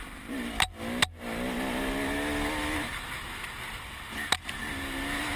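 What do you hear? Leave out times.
Enduro dirt bike engine working up and down through short throttle blips on a tight trail, heard from the rider's helmet camera with wind rush.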